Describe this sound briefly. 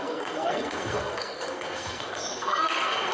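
Table tennis ball clicking off rackets and the table in rallies, with many more ball clicks from neighbouring tables and a murmur of indistinct voices in a large sports hall.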